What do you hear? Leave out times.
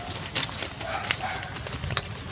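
Dry palm-leaf thatch crackling and snapping as a macaque walks over it, with a few sharp snaps.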